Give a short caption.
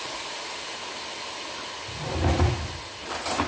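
Blended onion and pepper paste with a little water sizzling and hissing in a hot pot of smoked meat, the hiss slowly dying down.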